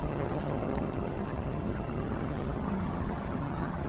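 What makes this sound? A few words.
traffic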